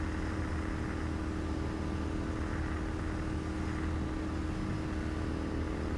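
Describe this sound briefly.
Royal Enfield 650 parallel-twin motorcycle engine running at a steady highway cruise, its note holding one pitch.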